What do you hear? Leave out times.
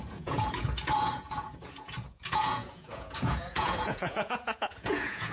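Metal exhaust pipe being twisted and yanked where it joins the muffler: irregular clanks, knocks and scraping rattles with a short metallic ring, the pipe stuck fast in the muffler.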